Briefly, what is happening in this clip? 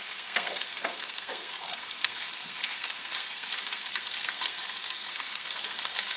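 Diced onion and bell pepper sautéing in olive oil over medium-high heat: a steady sizzle in a frying pan, stirred with a wooden spatula that scrapes and knocks lightly against the pan a few times.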